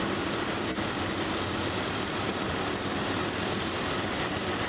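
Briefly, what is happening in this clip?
Steady din of heavy diesel construction machinery, excavator engines running with a constant hum and no pauses.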